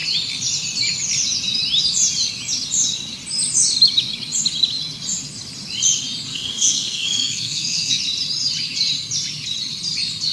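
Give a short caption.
Many birds singing at once: a dense chorus of overlapping short chirps, whistles and trills, over a faint low background hum.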